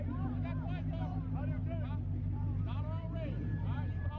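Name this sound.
car engine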